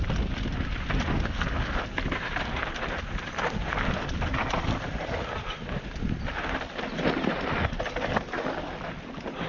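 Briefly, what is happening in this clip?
Wind buffeting a GoPro Hero 7 Silver's microphone as a mountain bike rides down a dirt singletrack, over the steady crunch of tyres on dirt and stones and frequent clicks and rattles from the bike over bumps.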